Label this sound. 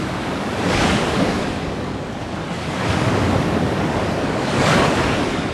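waves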